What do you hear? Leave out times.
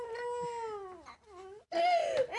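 Toddler having a crying meltdown.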